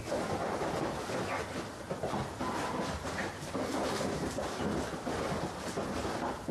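Rhodesian Ridgeback puppies and their mother playing: irregular scuffling, with paws scrabbling on a tiled floor and a cloth rustling in a stream of small knocks.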